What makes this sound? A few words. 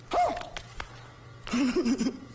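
human voice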